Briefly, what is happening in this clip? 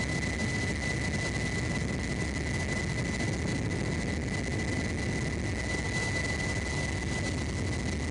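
Helicopter hovering, heard close from the open cabin door.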